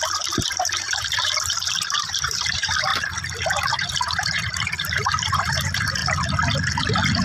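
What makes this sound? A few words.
flowing water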